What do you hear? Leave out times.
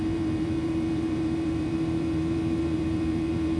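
Boeing 737-800's CFM56-7B jet engines running steadily: a loud, constant drone with one strong, even hum tone over a low rumble.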